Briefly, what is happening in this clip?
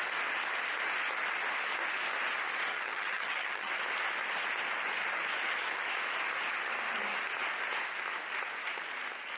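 Audience applauding steadily after a talk ends.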